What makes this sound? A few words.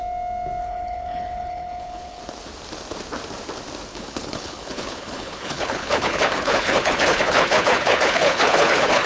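plastic tubes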